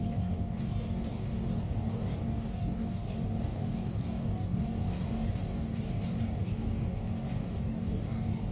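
Kawasaki Heavy Industries C151 train with GTO-VVVF traction running, heard from inside the carriage: a steady low rumble of wheels and traction motors, with a faint whine that fades out about a second in.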